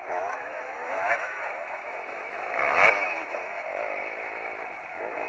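Enduro motorcycle engines revving up and dropping back several times, with the loudest rev a little past the middle.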